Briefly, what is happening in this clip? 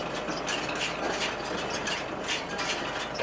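Tractor-drawn round baler working: steady clattering and clicking of its chains and rollers over a tractor engine's running.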